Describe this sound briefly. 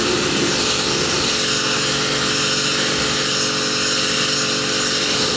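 Electric pressure washer running: a steady motor hum under the hiss of the high-pressure water jet on the boat's deck.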